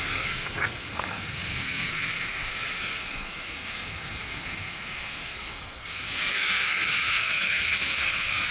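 Small quadcopter drone flying overhead: its motors and propellers whine high, the pitch wavering up and down with the throttle. The sound dips briefly a little after five and a half seconds in, then comes back louder.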